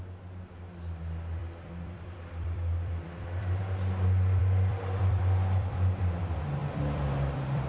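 Low rumble of a motor vehicle's engine running nearby, growing louder through the middle and shifting to a slightly higher pitch near the end.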